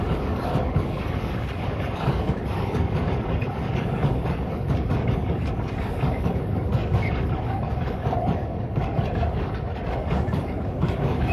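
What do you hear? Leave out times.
Freight train of tank wagons rolling past, its wheels rumbling and clicking on the rails. The sound holds steady.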